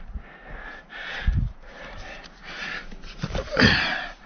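A climber's heavy breathing while scrambling up a rock face, with breaths about once a second. There is a dull low thump about one and a half seconds in and a louder, sharp gasping breath about three and a half seconds in.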